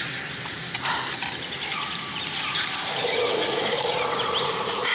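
Film forest ambience: scattered bird chirps over an even background, with a steady hum that comes in about three seconds in and a brief sharp noise near the end.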